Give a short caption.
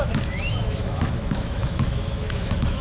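A basketball bouncing on a hard outdoor court in irregular thuds, with players' scattered voices and calls. A steady faint hum runs underneath.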